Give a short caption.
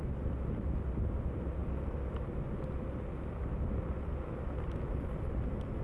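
Steady wind rush and rumble on the microphone while riding along a trail.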